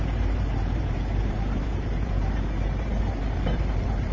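Heavy truck engine running steadily at idle, a low continuous rumble.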